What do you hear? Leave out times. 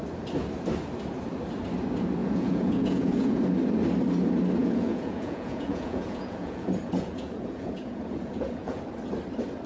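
Tatra T6B5 tram heard from inside the car while running along the track: a steady rumble of wheels and running gear.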